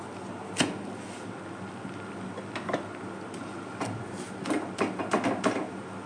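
A spatula clicking and knocking against a tawa as a paratha is pressed and turned on it: a few short sharp knocks, the loudest about half a second in and near the end, with a quick cluster of lighter taps in the second half, over a steady low hum.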